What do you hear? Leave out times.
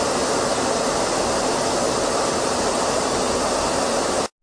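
Steady, even rushing noise of jet flight, with no rise or fall in pitch.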